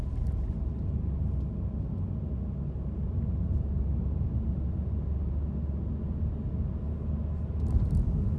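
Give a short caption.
Car driving, heard from inside the cabin: a steady low rumble of engine and tyres on the road.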